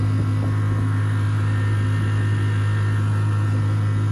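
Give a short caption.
Tohatsu 3.5 HP outboard motor running steadily under way, a constant drone over a hiss. The pitch holds even, with no surging, as the ventilation problem has been cured by the new propeller.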